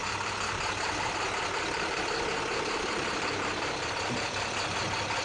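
Diesel engine of a 2011 International 4300 truck idling steadily.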